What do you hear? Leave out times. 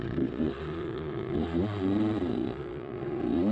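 Small two-stroke dirt bike engines revving and riding off, their pitch rising and falling over and over with the throttle.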